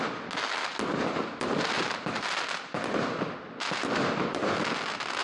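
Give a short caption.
A 36-shot, 25 mm consumer firework battery (cake) firing.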